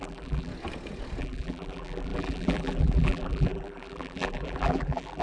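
Giant Reign 29 mountain bike riding rough dirt singletrack: wind rumble on the camera microphone with rattling clicks and knocks from the bike over the trail. The heaviest rumble comes about two and a half seconds in, followed by a brief squeak.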